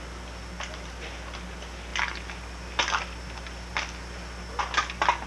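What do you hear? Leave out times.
Scattered short clicks and clinks over a steady low hum.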